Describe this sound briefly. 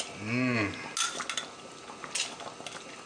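Metal kitchen tongs clicking and tapping against a ceramic bowl as pineapple chunks are placed into a pan of coconut sauce: a few sharp, separate clicks.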